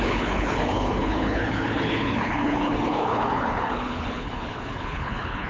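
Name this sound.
traffic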